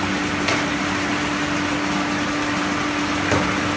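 Steady hum and constant rushing hiss of koi pond equipment running, with two faint ticks.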